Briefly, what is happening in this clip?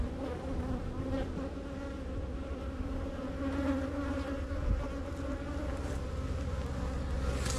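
Swarm of agitated, defensive honey bees buzzing right around a head-worn camera: a steady hum whose pitch wavers as bees pass close to the microphone.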